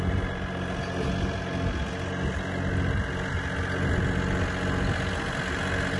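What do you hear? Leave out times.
Farm tractor engine running steadily at a low, even speed.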